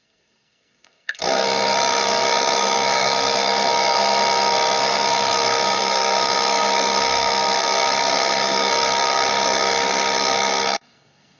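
Vacuum sealer's pump motor running with a steady hum as it draws the air out of the bag. It starts about one and a half seconds in and cuts off suddenly near the end.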